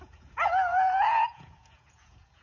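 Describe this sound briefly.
Beagles baying on a rabbit's track.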